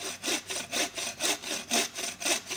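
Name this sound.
saw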